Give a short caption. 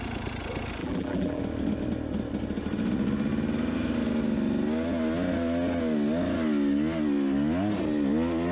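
2017 Husqvarna TE 250 two-stroke enduro engine under load. It starts at a low idle.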